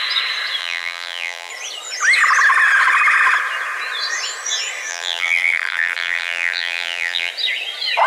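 Chorus of forest birds: one bird repeats a buzzy trill about a second long three times, each opening with a quick upward sweep, while other birds chirp briefly throughout.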